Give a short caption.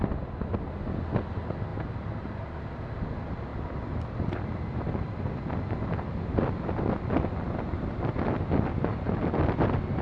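Wind buffeting the microphone over a Honda VFR1200 motorcycle's V4 engine running at road speed.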